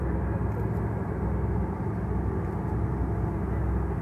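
Whale-watching boat's engine running with a steady low drone, under a haze of wind and sea noise.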